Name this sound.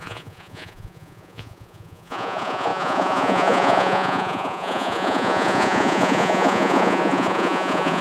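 ambient noise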